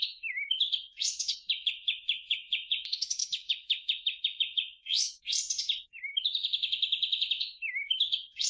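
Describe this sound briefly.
Bird-lure recording of kapas tembak birds calling.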